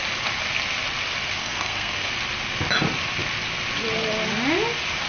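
Raw chicken feet sizzling in hot oil in a frying pan as they are stirred with a wooden spatula, with a single sharp knock about two and a half seconds in.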